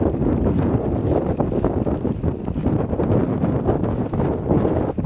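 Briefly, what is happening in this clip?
Wind buffeting the microphone, loud and continuous, with the ridden horse's footfalls as it walks through dry grass.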